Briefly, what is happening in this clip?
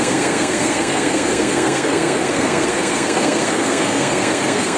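Tractor-driven paddy thresher running steadily while paddy straw is fed into its hopper and threshed.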